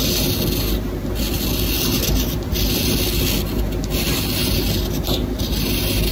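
Graphite pencil scratching across drawing paper in repeated hatching strokes, faint, each stroke a soft hiss of about a second with short gaps between. There is one small tick about two-thirds of the way through.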